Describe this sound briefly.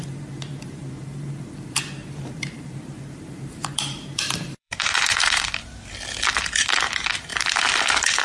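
Utility knife blade cutting soap.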